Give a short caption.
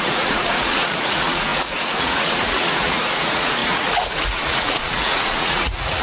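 River water rushing over stones, a steady loud rush.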